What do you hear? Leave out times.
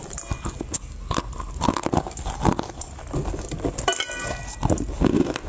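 Chewing of dry Chinese loess clay right at a lavalier microphone.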